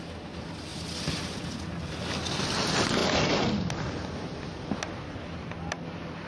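Skis scraping across hard-packed snow: a hiss that swells to a peak about three seconds in and then fades, followed by three sharp clicks.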